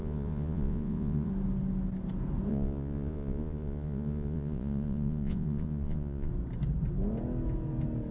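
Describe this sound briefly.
2022 BMW M240i xDrive's turbocharged inline-six, heard from the cabin.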